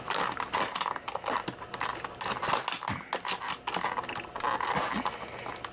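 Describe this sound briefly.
Snap-off utility knife blade cutting through a hard plastic clamshell package.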